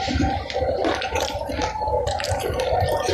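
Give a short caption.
Close-miked chewing of batagor (fried fish dumpling in peanut sauce) with the mouth closed: wet squishing and many small mouth clicks.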